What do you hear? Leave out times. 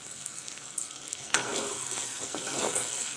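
Chicken, onions and freshly added chopped tomato sizzling in hot oil in a metal kadai, stirred with a flat spatula that scrapes the pan. There is a steady sizzle.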